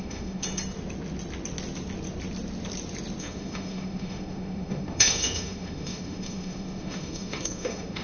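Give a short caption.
Domestic cat eating wet canned cat food.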